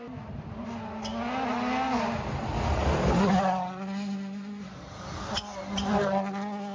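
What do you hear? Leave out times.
Rally cars running hard through a special stage, one after another: engines revving up and dropping back through gear changes as they brake and accelerate, with a few sharp cracks from the exhaust.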